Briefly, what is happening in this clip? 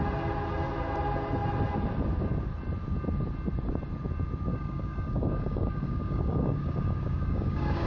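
Air horn of an approaching Union Pacific diesel locomotive, several notes sounding together, over the low rumble of the locomotives.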